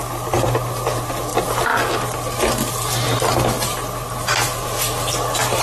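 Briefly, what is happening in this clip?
Scattered light clicks and taps of hard plastic toy parts being handled, as the fire truck's clear plastic water tank is fitted into its compartment, over a faint steady hum.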